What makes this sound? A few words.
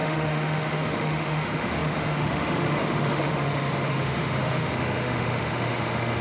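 traffic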